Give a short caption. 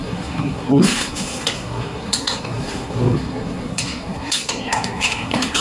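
Small metal clicks and clinks of bolts, nuts and hex keys being handled while a bolt is threaded into a bike rack's support strut by hand.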